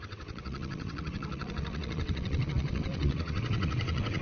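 Motorcycle engine running as the bike rides along at low speed, growing louder over the first few seconds.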